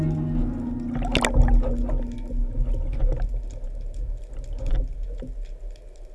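Water sloshing and bubbling heard through an underwater camera housing, with scattered sharp clicks and knocks, the loudest about one and a half seconds in.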